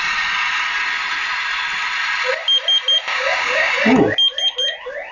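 Tap water running onto a water leak sensor. About two and a half seconds in, the XSense leak alarm goes off at detecting the water: three short high beeps, then rapidly repeating rising siren sweeps, with three more beeps near the end.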